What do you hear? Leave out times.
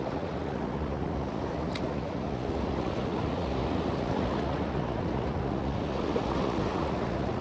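Sea surf breaking and washing over shoreline rocks in a steady rush of water.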